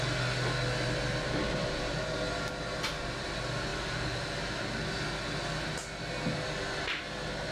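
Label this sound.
stirring spatula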